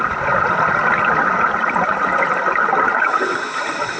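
Scuba breathing underwater: air through a regulator and exhaled bubbles, a grainy bubbling hiss that swells about a third of a second in and eases off shortly before the end.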